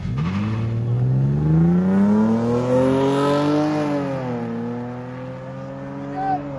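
Two cars launching side by side in a drag race: the engines rev hard, climbing in pitch through first gear, drop at a gear change about four seconds in, and drop again near the end as they pull away down the road and grow quieter. A brief high chirp sounds shortly before the end.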